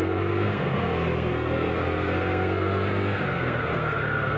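Motorcycle engine running while under way, its pitch climbing over the first second as it accelerates and then settling, with a change in the engine note a little after three seconds. Road noise runs under it.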